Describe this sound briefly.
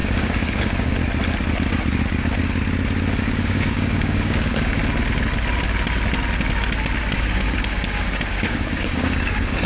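Moto Guzzi Stelvio NTX's transverse V-twin engine running steadily at low speed on a loose gravel track.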